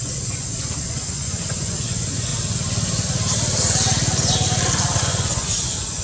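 Low outdoor rumble that swells through the middle and eases off near the end, with a faint high hiss over it at its loudest.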